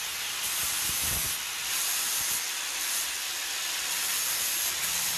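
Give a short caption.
A hand file rasps in strokes over the welded face of a steel sledgehammer head held in a vise.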